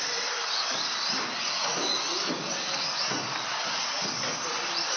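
Electric mini off-road RC cars racing: high-pitched motor and gear whine rising and falling in pitch as they accelerate and slow, over a steady hiss, loud enough to be called an insane racket.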